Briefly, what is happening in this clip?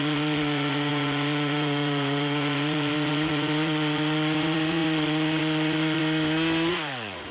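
Poulan Pro PR4218 42cc two-stroke chainsaw cutting through small logs.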